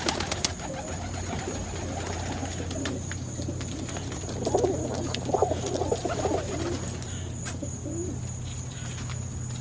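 Domestic roller pigeon cockbirds cooing, with a warbling run of coos loudest about four and a half to six and a half seconds in. There are a few sharp clicks just under half a second in.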